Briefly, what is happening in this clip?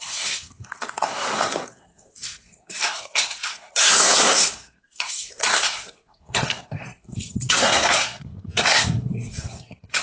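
A metal hoe blade scraping and dragging loose soil across ceramic floor tiles in repeated short strokes.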